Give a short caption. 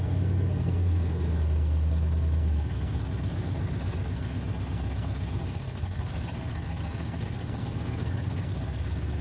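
Engine of a 1995 GMC Sonoma idling on one of its first runs after sitting for a long time, with a fuel-injector problem that the owner puts down to the sitting.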